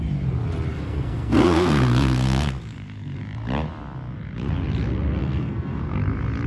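Dirt bike engines revving as riders work the throttle over jumps, the pitch rising and falling. The loudest burst comes about one and a half seconds in.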